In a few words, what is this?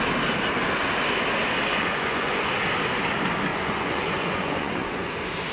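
steam train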